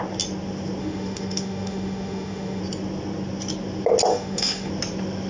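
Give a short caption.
Sharp metallic clicks and clinks of a steel cutting-rule blade being handled and worked in a hand bending tool.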